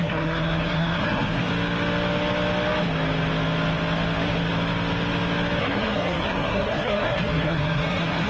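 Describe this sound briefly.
Mercedes-Benz SLS AMG GT3's naturally aspirated 6.2-litre V8 heard from inside the race car's cabin. It runs at steady high revs.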